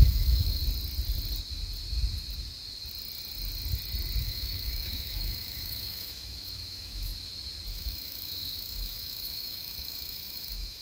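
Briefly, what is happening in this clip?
A steady, faint chorus of insects, a high continuous trilling.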